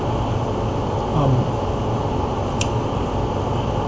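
Steady low background hum like a fan or air conditioner running, with a brief murmured "um" about a second in and a short click near three seconds.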